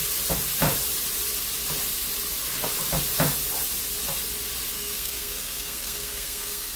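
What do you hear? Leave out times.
Sliced sausages, bell peppers and onions sizzling in olive oil in a nonstick pot, with a steady hiss.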